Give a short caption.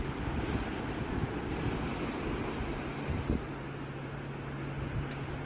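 Atlantic surf rolling in and breaking on the beach, a steady wash of waves, with wind on the microphone.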